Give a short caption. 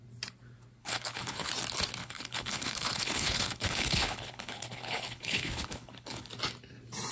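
A thin plastic zip-top bag crinkling as it is handled and pulled open.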